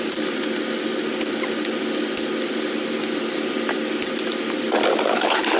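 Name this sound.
shoe boxes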